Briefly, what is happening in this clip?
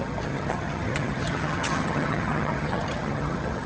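A backyard flock of hens with a rooster, clucking now and then.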